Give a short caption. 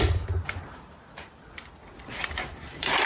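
Irregular clicks, taps and light rattles of small metal fittings and hand tools, as motorcycle throttle cable ends are worked loose by hand, with a few dull bumps among them.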